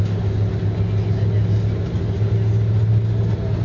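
Bus engine and road noise heard from inside the passenger cabin: a loud, steady low drone.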